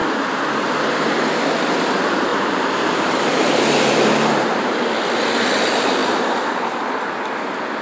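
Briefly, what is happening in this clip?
Road traffic.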